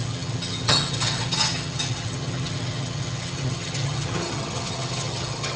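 A few sharp metallic clinks of cookware between about one and two seconds in. Under them run faint sizzling from cherry tomatoes blistering in a skillet and a steady low hum that fades out about four and a half seconds in.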